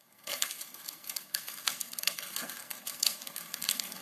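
Plastic wheels of a child's tricycle rolling over a concrete driveway: a rapid, uneven clattering of small clicks that starts about half a second in.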